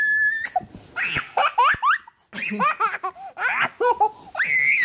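Baby laughing: a long high squeal, then a run of short, bubbling laugh bursts, and another high squeal near the end.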